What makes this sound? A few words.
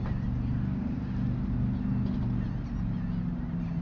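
engine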